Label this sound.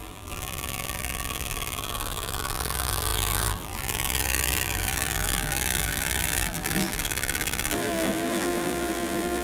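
truck engine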